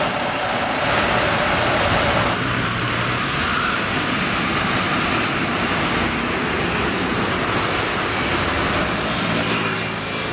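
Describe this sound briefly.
City street traffic: Mercedes-Benz Citaro city buses and cars driving past, engines running and tyres on the road.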